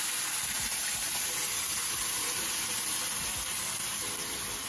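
Liquid poured from a bowl into a cast-iron Dutch oven over seared pork, splashing and hissing on the meat and pot. The sound is loudest at first and slowly dies away as the pour ends.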